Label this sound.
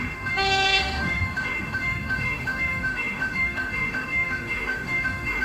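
crossing bell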